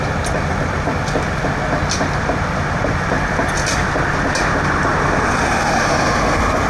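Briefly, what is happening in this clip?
Steady low rumble of an idling emergency vehicle's engine, with a few light clicks and knocks scattered through.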